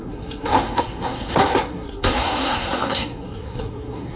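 Foam clamshell takeout boxes handled and stacked on a table: a few light knocks, then a stretch of rubbing a little past the middle.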